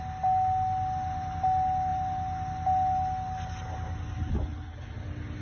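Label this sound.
car engine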